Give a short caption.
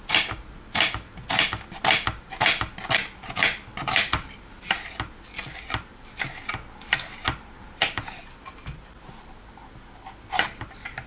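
Kitchen knife chopping vegetables on a wooden cutting board.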